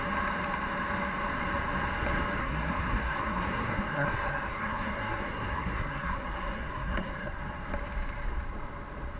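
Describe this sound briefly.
Skis running over packed snow with a steady scraping hiss, with wind rumbling on the microphone.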